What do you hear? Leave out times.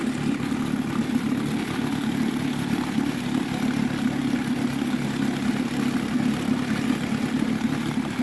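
A 1957 West Bend 7.5 hp two-stroke outboard motor running steadily at an even speed in a test barrel, its lower unit churning the water. It is running on a new head gasket after two snapped head bolts were repaired.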